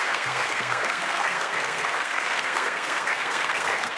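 Audience applauding, a dense, steady clapping of many hands.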